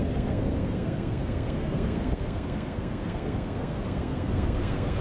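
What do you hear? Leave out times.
Loud, steady rush of whitewater in a steep creek, with wind buffeting the microphone.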